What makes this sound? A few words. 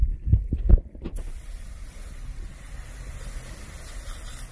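spray nozzle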